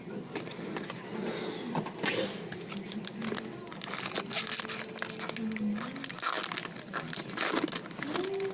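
Foil trading-card pack wrapper crinkling and being torn open by hand, with two loud rips in the second half.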